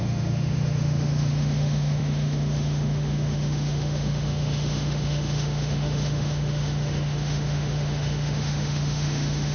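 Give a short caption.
Gumbusters commercial steam cleaner running, a steady low hum from the machine under the hiss of steam jetting from the wand's triangular brush.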